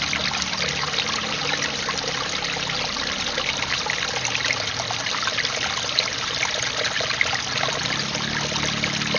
Paper Dome, 桃米里 Nantou County - Flow sound
sound of the Flow
Zoom H2n MS+XY
24 March 2016, 07:01